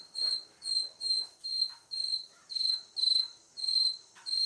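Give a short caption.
Asian pied starling (jalak suren) singing.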